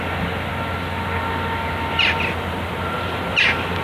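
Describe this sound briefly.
Three short downward bird calls, the last the loudest, over a faint steady hum.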